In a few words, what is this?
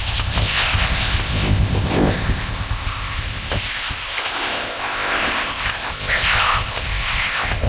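snowboard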